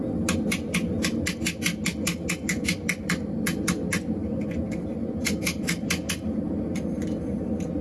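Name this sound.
hammer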